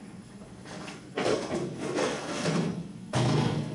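A single loud thump about three seconds in, after a stretch of soft, indistinct noise.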